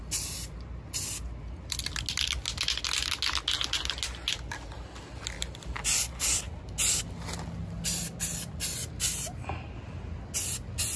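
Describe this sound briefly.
Aerosol spray-paint can hissing in short, repeated bursts as the nozzle is pressed and released many times.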